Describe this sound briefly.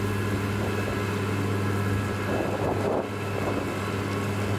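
Komatsu GD505A motor grader's diesel engine running steadily under load while its blade pushes soil and gravel, growing gradually louder as the grader comes closer.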